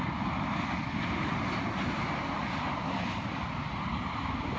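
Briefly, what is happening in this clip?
Boeing 737 jet engines running at high power as the airliner rolls along the runway past the listener.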